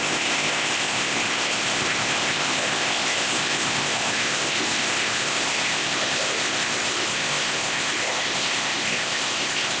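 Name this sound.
rain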